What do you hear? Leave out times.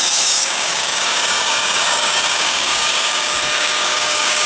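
Handheld power tool motor spinning up.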